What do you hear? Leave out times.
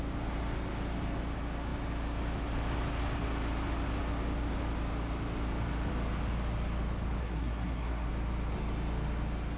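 Gas-engine pressure washer running steadily under load, with a hiss of water spraying over it.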